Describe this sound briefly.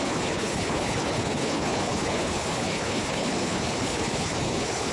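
Ocean surf breaking and washing onto a sandy beach.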